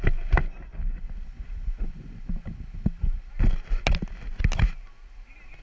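River water splashing and sloshing over a steady low rumble, with a few sharp splashes or knocks, a cluster of them loudest about four seconds in.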